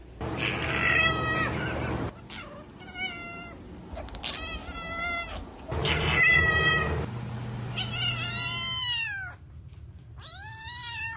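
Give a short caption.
Cats meowing.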